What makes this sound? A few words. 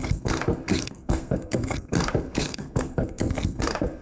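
table tapping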